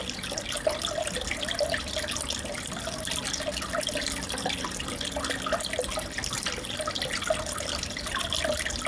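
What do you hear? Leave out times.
Aquarium water bubbling and trickling steadily, a dense crackle of small bubbles and drips without pause.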